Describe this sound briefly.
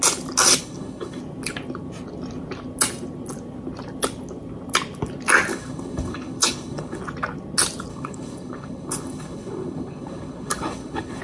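Close-miked eating sounds: wet lip smacks, chewing and sucking on a braised pompano fish head eaten by hand.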